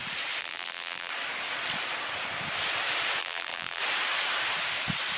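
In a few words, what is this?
ocean waves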